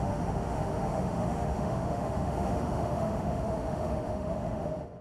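Steady ambient background drone, a low rumble with a hum in the middle range, fading out about five seconds in.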